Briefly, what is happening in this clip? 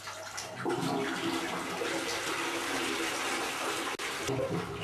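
Water running in a bathroom: a steady rush that starts abruptly.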